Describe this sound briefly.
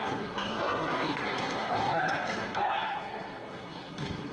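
A basketball being dribbled on a hardwood gym floor during live play, with voices of players and spectators shouting over it.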